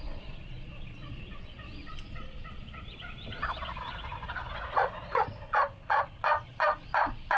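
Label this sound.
turkey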